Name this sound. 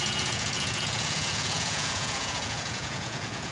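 traffic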